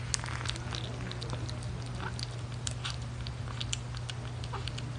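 Kitten eating wet cat food from a steel bowl: faint, irregular chewing and lapping clicks, over a steady low hum.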